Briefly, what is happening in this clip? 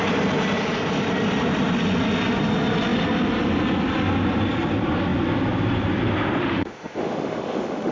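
Airliner passing close by with a loud engine roar and a high whine falling in pitch.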